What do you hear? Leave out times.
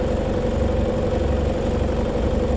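An Ocqueteau 715 boat's engine idling with a steady, even hum.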